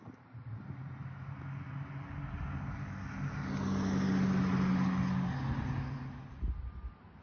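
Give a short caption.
A driver strikes a golf ball off the tee with a sharp crack.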